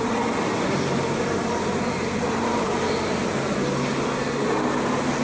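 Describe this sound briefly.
Concept2 air rowing machine's fan flywheel whirring steadily as it is rowed.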